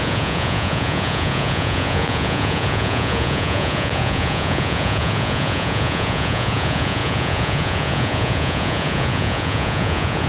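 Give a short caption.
Nakano Shirataki waterfall rushing, a steady dense noise.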